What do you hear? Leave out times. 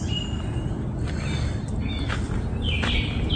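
Wild birds calling.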